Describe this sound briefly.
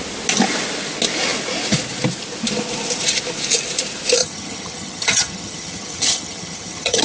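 Scattered light clicks and taps of small cups, lids and utensils being handled on a table.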